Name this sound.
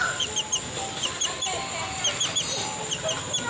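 rooster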